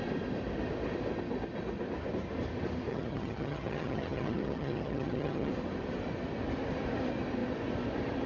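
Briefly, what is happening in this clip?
Freight train cars rolling past, their steel wheels running steadily over the rails.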